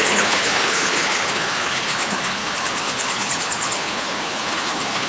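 Steady rush of running water, with a few short runs of high, fast ticking trills, the longest between about two and a half and three and a half seconds in.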